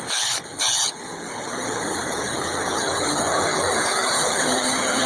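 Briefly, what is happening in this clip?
A motor vehicle passing in the street.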